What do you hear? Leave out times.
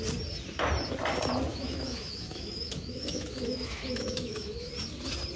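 Domestic pigeons cooing continuously in a low, wavering chorus, with scattered sharp clicks and rattles from a wire pigeon cage being handled.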